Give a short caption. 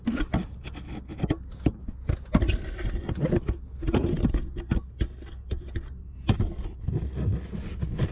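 Irregular scraping, rubbing and knocking of a phone camera brushing against engine-bay parts as it is moved around the belt pulleys, over a steady low hum.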